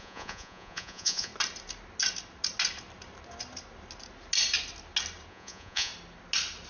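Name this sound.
clicks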